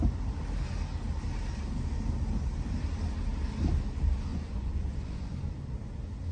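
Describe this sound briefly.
Steady low road rumble from a car driving, with wind noise on the microphone.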